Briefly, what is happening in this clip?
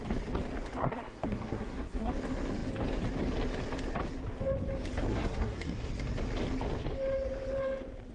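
Mountain bike riding down a rough dirt trail.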